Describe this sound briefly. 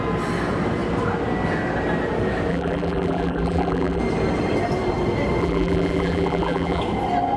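Keikyu 1000 series stainless-steel electric train pulling out of a station. Its traction motors and inverter whine with tones that bend upward as it accelerates, over a steady rumble of wheels on rail.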